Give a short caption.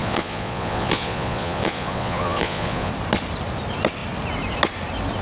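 Gossman 9-inch Tusker chopper knife chopping into a small tree trunk near its base.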